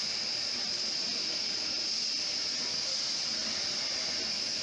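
Electric coffee grinder grinding roasted coffee beans, running steadily with a loud, even, high-pitched hiss and whine that does not change.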